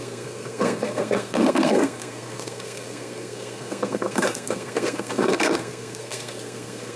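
Small plastic Littlest Pet Shop figures tapping and clattering against a plastic bin lid as they are hopped across it, in two quick flurries of clicks and then one last tap.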